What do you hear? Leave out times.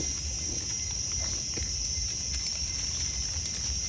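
A steady, high-pitched chorus of forest insects droning without a break, with faint rustles and clicks of hands working in dry leaf litter.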